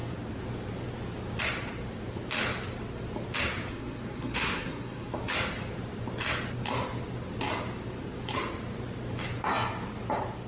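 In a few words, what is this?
knife chopping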